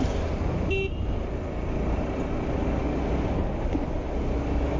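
Motorcycle riding along a road: engine running under a steady low wind rumble, with a short horn beep about half a second in.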